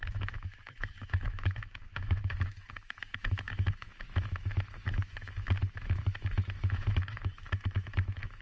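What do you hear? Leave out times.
A Kona Process 153 mountain bike ridden fast downhill: tyres rolling over dirt and roots with constant small knocks and rattles from the bike, under a steady low wind rumble on the GoPro's microphone.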